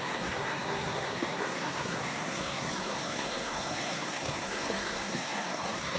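Mountain stream rushing steadily over rocks and a small cascade.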